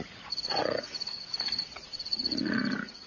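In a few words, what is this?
animal grunts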